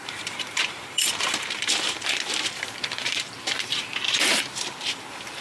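Scattered sharp clicks and clinks of hand tools and brake parts, then a short rustle of a plastic parts package being handled about four and a half seconds in, the loudest sound.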